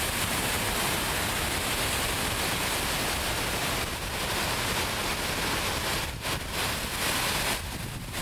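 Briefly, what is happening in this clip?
Heavy storm surf crashing and washing over a rocky shore in a continuous loud rush, with wind buffeting the microphone as a low rumble.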